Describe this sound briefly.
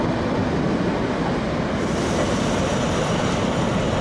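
A CP Class 3400 electric multiple unit running on the track, a steady rumble of wheels and traction equipment.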